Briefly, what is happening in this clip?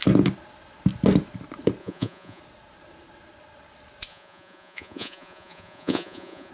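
Scattered metal clicks, taps and short scrapes as an American Lock 1100 padlock is taken apart with a screwdriver and its brass pin-tumbler cylinder is handled.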